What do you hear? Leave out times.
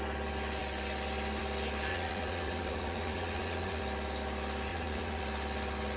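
Boat engine running steadily while the boat is under way, an even hum that holds one pitch throughout.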